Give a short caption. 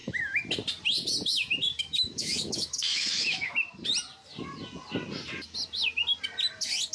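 Oriental magpie-robin (kacer) singing in breeding condition: a rapid, varied stream of chirps, slurred whistles and harsh notes with hardly a pause.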